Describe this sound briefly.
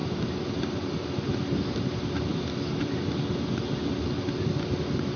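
Steady low machinery rumble with a constant hum, unchanging throughout, with a few faint small ticks scattered through it as a pin pierces the plastic film over a speaker grille.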